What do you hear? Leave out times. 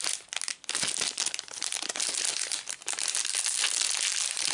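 Thin clear plastic bag crinkling as hands rummage through the miniature plastic toys inside it, in uneven bursts of crackle.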